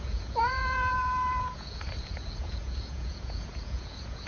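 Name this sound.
cat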